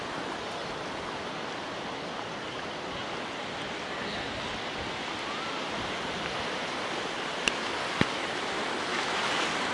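Ocean surf washing up the shore, a steady rush that grows briefly louder near the end, with two sharp clicks a little past two-thirds of the way through.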